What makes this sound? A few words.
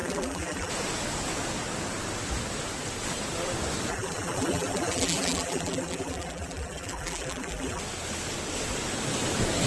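sea waves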